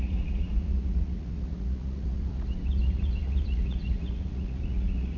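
Bass boat's electric trolling motor humming steadily, with songbirds singing over it: a trill at the start and again near the end, and a run of quick falling notes in the middle.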